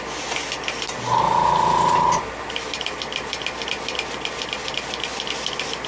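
An airbrush fired in one short burst of about a second at high air pressure to splatter paint, a hiss of air with a steady whistle-like tone, just after a sharp click. A fast run of light ticks follows.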